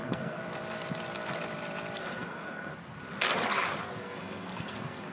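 Radio-controlled model pilot boat's motor running with a steady whine that drops in pitch and cuts off about halfway through. About half a second later comes a short, loud burst of churning water as the propeller kicks up white water at the stern, and the motor then runs on more quietly.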